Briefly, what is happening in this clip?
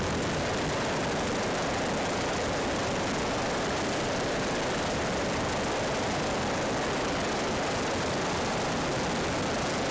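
Helicopter hovering: loud, steady rotor and engine noise heard through the open cabin door, with no let-up as the hoist lifts.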